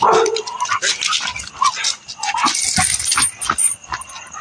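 A dog gives one loud, short bark just after the start, followed by scattered clicks and scuffs and a few fainter dog sounds.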